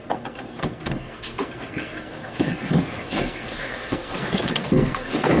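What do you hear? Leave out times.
Bumping and rustling around a door.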